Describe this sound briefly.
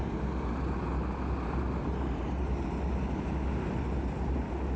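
T-6 Texan trainers' nine-cylinder Pratt & Whitney R-1340 radial engines running steadily at low power: a deep, even rumble.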